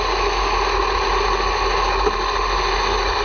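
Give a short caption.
1960s Swiss Lesto Scintilla lathe running steadily, turning high-tensile aluminium bar stock, with a constant mechanical whine and a low hum.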